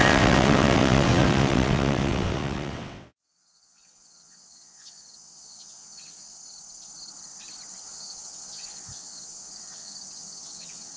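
A loud rushing noise cuts off abruptly about two and a half seconds in. After a brief silence, a steady, high-pitched chorus of summer insects fades up and holds.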